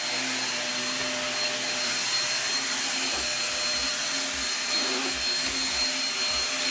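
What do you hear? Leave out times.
Bagless upright vacuum cleaner running as it is pushed over carpet: a steady motor whine over the rush of suction.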